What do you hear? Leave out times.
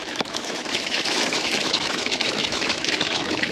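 Mountain bike riding fast down a dirt forest trail: continuous tyre and rushing-air noise, with frequent knocks and rattles as the bike runs over roots and bumps.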